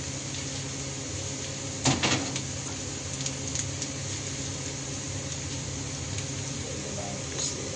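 Chopped garlic and ginger sizzling in hot oil in a wok: a steady frying hiss with a low hum underneath. A single sharp knock about one and a half seconds in, and a smaller one near the end.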